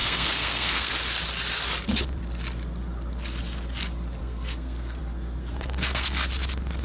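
Thin plastic grocery bags crinkling and rustling as hands dig through wild persimmons and pull the tops off the fruit, with many small crackles over a steady low hum.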